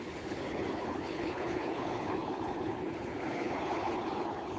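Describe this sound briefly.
Freight trains passing close: the steady running noise of wagon wheels on the rails. First an SNCF BB 26000-series electric locomotive with a train of tank wagons.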